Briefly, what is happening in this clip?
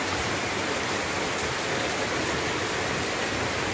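Rain falling steadily on a paved lot and parked cars, a constant hiss of water.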